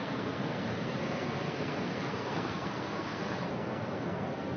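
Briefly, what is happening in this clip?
A mountain stream rushing steadily over rocks and a small cascade.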